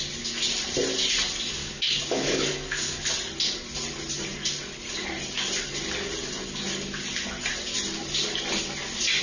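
Shower water spraying steadily from an overhead shower head and splashing irregularly on a person's head and skin as she rinses her hair and face.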